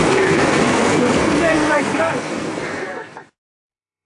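Steady rush of a small rocky stream, with faint voices over it; the sound fades and cuts off completely about three and a half seconds in.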